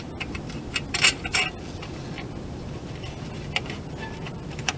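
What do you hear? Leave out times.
Small metallic clicks and ticks of a nylock nut being spun by hand onto the threaded end of a steel U-bolt.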